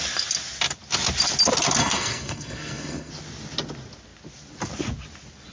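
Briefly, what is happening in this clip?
Car keys jangling and scraping as the key goes into the ignition lock and is turned to switch on the ignition; the diesel engine is not yet cranking. Quieter clicks follow.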